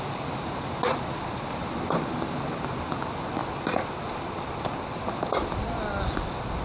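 A tennis ball being hit with rackets and bouncing on a hard court during a rally: five sharp pops spaced one to two seconds apart, two of them close together near the middle, the loudest about a second in.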